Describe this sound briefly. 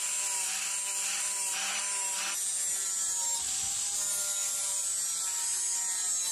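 Handheld angle grinder with an abrasive disc grinding the steel of a machete blade: a steady high whine with metal rasping against the disc, its pitch wavering up and down repeatedly.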